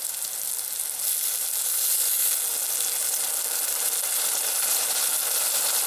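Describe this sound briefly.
Chopped green peppers and elephant garlic in olive oil sizzling steadily in a stainless steel pot, just after soy sauce has been added: the liquid frying off in the hot oil as the mixture starts to caramelize.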